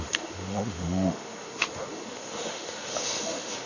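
Insects buzzing in the forest, a steady high drone that swells for about a second past the middle. Near the start a man's low voice sounds twice, briefly, and a few sharp clicks come through.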